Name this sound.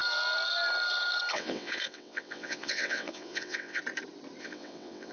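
sharpening grinder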